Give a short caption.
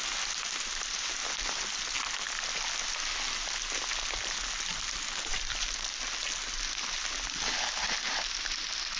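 Hollow concrete blocks being set and shifted on a block wall, giving scattered short knocks and scrapes.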